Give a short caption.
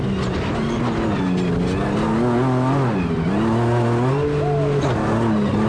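Honda Ridgeline Baja race truck's twin-turbo V6 at full throttle at speed, heard from inside the cab. The revs climb and drop over and over as the driver shifts and lifts, over a steady rush of tyres on dirt.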